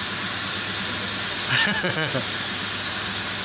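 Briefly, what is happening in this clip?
Steady hissing rush of an air-conditioning unit running.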